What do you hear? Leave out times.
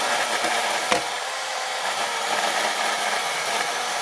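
Greenworks 40V brushless cordless chainsaw running under load as its chain cuts through a thick tree trunk, a steady electric motor and chain noise.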